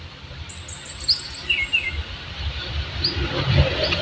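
Small birds chirping: a handful of short, high calls and a brief thin trill, spaced irregularly over a faint outdoor background. A low rumble builds from about halfway through.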